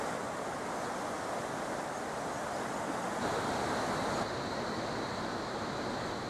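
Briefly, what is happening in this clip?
River water rushing over a rocky bed, a steady loud wash of water noise.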